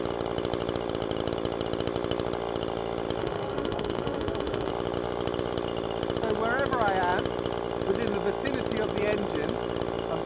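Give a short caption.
A string trimmer's small two-stroke engine running steadily at a constant speed.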